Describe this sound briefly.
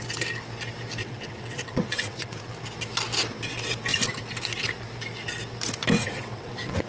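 Blue painter's tape being handled, pressed onto a knife blade and trimmed with a hobby knife: scattered light clicks, crinkles and short scrapes at irregular intervals, over a faint steady hum.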